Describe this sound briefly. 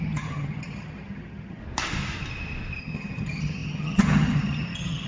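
Badminton rally: racket strikes on the shuttlecock.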